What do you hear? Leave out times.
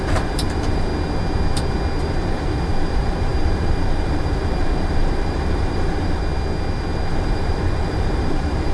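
Steady flight-deck noise of an Airbus A330-300 on final approach with gear and flaps extended: a constant rush of airflow over a deep rumble, with faint steady high tones.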